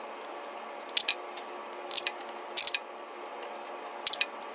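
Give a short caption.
Hands pressing and smoothing clear tape onto a duct-taped plastic bottle rocket: a handful of short, soft crinkly squishes of tape and plastic over a faint steady hum.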